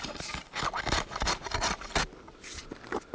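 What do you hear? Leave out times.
Steel ice chisel chopping a fishing hole through ice: rapid repeated strikes crunching into ice and slush.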